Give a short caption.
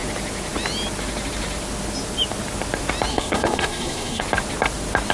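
Great spotted woodpecker pecking at a branch.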